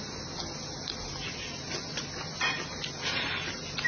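A man eating with chopsticks close to the microphone: chewing, with a handful of sharp clicks of mouth and chopsticks and a brief hissy rush about three seconds in.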